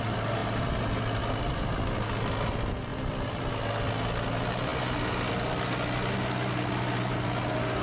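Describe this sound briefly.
Tractor engine running steadily under load as the tractor drives through deep mud and standing water, with mud and water churned and splashed by the tyres.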